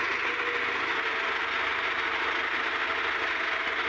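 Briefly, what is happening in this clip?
Mahindra Arjun 605 DI tractor's four-cylinder diesel engine idling steadily, with faint voices in the background.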